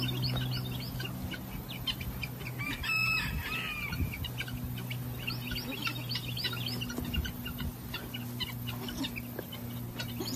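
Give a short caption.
Chicks peeping: a dense run of many short, high chirps, over a steady low hum.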